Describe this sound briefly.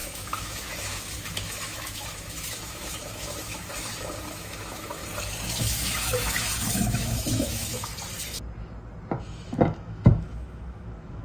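Kitchen tap running into a stainless steel sink while a plastic mixing bowl is rinsed and turned under the stream.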